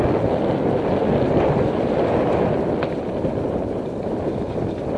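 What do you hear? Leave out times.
Mountain bike rolling down a dirt singletrack: a steady rush of wind on the microphone mixed with tyre rumble, with a few faint clicks.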